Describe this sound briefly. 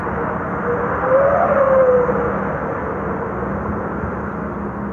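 Yamaha motor scooter riding through traffic: a steady engine hum with road and wind noise, and engine notes rising and falling in pitch several times.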